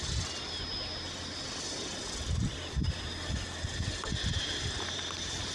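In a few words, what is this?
campfire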